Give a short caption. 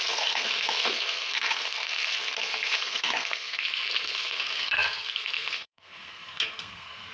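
Sliced onions frying in hot cooking oil in a steel pot, sizzling loudly as they go into the oil, with a metal spatula stirring and scraping.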